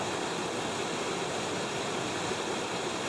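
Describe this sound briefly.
River water pouring over a low weir, a steady rushing of falling and churning water.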